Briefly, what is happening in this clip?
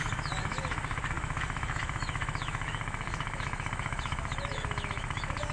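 A small engine running steadily nearby with a fast, even thudding pulse, and birds chirping in short high calls over it.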